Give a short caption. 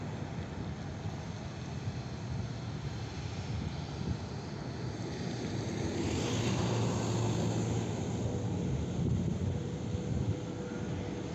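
Boeing 787 airliner's jet engines running as it lines up and spools up for takeoff.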